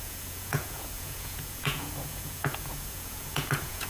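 Computer mouse buttons clicking: about half a dozen single sharp clicks at irregular intervals, roughly a second apart, with a quick pair near the end.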